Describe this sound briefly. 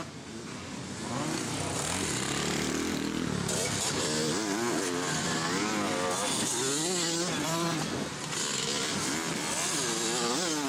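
Several vintage twin-shock motocross bikes racing, their engines revving up and backing off over and over as the riders accelerate, jump and brake, so the pitch keeps climbing and falling.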